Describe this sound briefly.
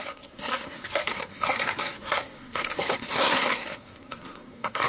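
Cordless drill drilling pilot holes into a stone wall.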